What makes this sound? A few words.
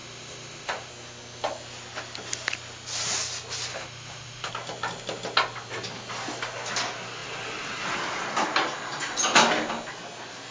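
elevator door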